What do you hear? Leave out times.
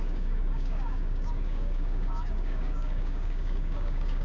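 Bus engine idling with a steady low drone under the chatter of a crowd of passengers aboard.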